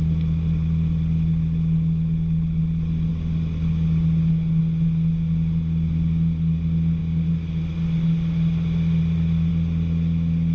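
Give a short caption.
Steady drone of a light training aircraft's piston engine and propeller, heard inside the cockpit. A low, even hum holds throughout, with no change in power.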